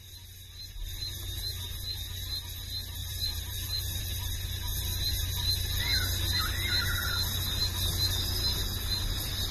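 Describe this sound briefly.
Night-time African bush ambience: a steady high insect chorus.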